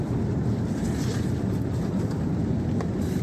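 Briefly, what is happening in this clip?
Escalator running: a steady low mechanical hum and rumble, with occasional faint clicks.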